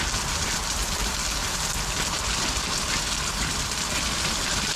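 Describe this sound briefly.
Wheelchair wheels rolling over a gravel path: a steady crunching noise with many small irregular crackles.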